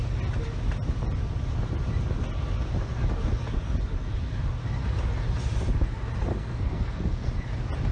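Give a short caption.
Covered hopper cars of a freight train rolling past close by: a steady rumble of steel wheels on the rails, with occasional clicks.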